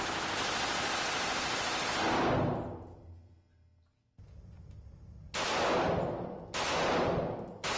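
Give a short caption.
A 6 1/2-inch-barrel AR-15 short-barreled rifle in .223 fires rapid strings of shots in a concrete-block room, the reports running together with heavy echo. There are four strings.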